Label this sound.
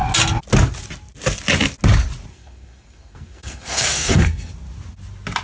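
tripod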